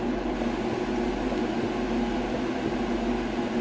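Steady fan-like machine hum with a constant low drone, unchanging throughout.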